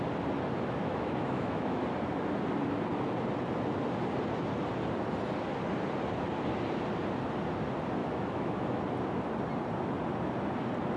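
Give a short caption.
Steady rushing noise with no distinct sounds standing out.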